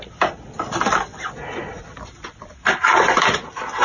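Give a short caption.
Handling noise: light clicks and taps as knives are moved about on a leather mat.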